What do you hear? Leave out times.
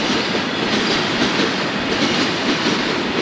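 Freight train rolling past close by with the clatter of its cars.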